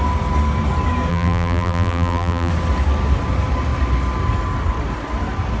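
Busy city street traffic: a steady low rumble of vehicle engines with a thin, steady whine running through it, while a tram passes close by.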